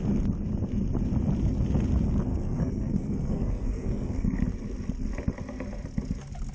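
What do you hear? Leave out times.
Wind buffeting a bike-mounted camera's microphone, over tyre rumble and rattling clicks from a cyclocross bike riding on a rough dirt course.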